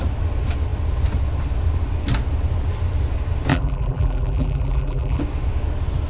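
Scattered light clicks and taps from a plastic container and hands as fish pieces are tossed in cornmeal, over a steady low hum.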